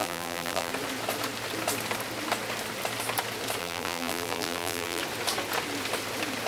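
Steady rain falling, with many irregular drips and spatters.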